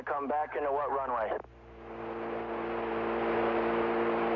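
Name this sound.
radio voices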